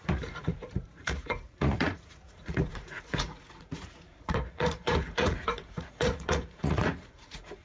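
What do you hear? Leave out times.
Mallet blows on the metal housing of an old ENDO spring balance, striking to work the seized casing apart.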